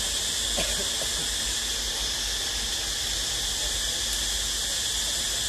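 Steady chorus of forest insects, a continuous high hiss, with a few faint short chirps about half a second in.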